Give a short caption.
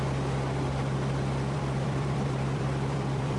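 Cessna 150H's four-cylinder Continental O-200 engine and propeller droning steadily in cruise, heard from inside the cockpit.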